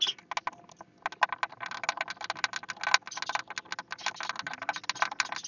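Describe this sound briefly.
Wood screw being driven by hand into a softwood block with the Phillips screwdriver bit of a Leatherman Surge multitool: a dense run of rapid crackling clicks as the threads cut into the wood under each turn.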